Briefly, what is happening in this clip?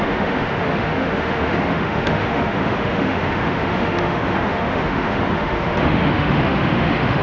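Water pouring over a low concrete weir in a steady rush.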